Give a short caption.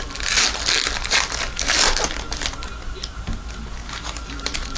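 Foil trading-card packs (2019 Panini Prizm football) being torn open and crinkled by hand.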